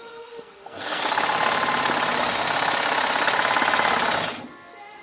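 FOX portable blind-stitch hemming machine running at a steady speed as it stitches a hem. It starts about a second in and stops about a second before the end.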